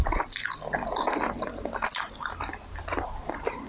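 A man chewing a mouthful of chicken tikka garlic chilli curry, with soft, irregular wet mouth clicks.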